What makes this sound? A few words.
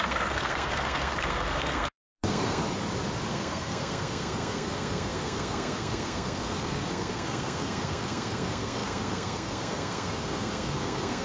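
stream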